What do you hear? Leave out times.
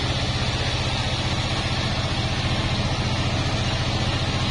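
A 36-inch band sawmill running steadily as its blade saws through a wadang log, a steady low hum under an even hiss.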